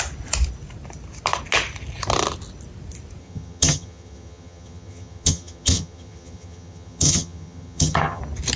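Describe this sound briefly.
Scattered light metallic clicks and clinks, about a dozen spread out, as small loose balls are handled and set into a PillBug fidget toy's body.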